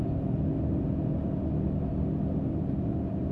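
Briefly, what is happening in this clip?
Inside the passenger cabin of an ÖBB class 5022 diesel multiple unit picking up speed.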